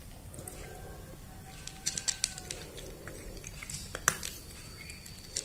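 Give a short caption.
A cat chewing dry kibble: faint crisp crunches in short bursts with pauses between.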